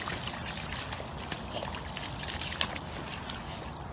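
A dog rolling and wallowing in a muddy puddle: wet squelching and splashing with crackling clicks, easing off near the end.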